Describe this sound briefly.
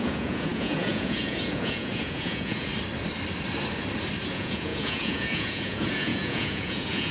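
Freight cars of a passing mixed freight train rolling by close at hand: a steady rumble of steel wheels on the rails, with scattered sharp clicks and clanks from the wheels and couplings.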